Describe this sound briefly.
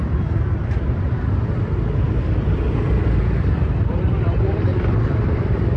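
Busy street ambience: motor scooter engines running and passing at close range, with indistinct voices of people around.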